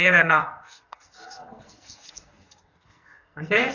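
Felt-tip whiteboard marker writing on paper: faint scratching strokes through the middle, between a short spoken phrase at the start and another near the end.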